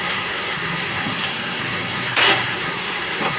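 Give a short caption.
Steady background noise broken by a few sharp knocks and clinks.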